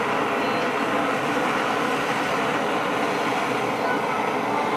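Handheld kitchen blowtorch burning with a steady hiss as its flame caramelises the sugar topping of a crème brûlée.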